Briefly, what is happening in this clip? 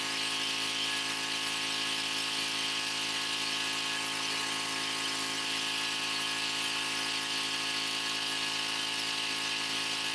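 Pressure washer running steadily, its rotary surface cleaner spraying water onto patio pavers, with a constant motor whine.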